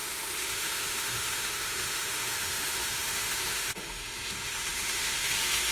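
Pieces of seasoned beef roast searing in hot oil in an Instant Pot's stainless inner pot on sauté: a steady sizzle, briefly cut off about three and a half seconds in before it carries on.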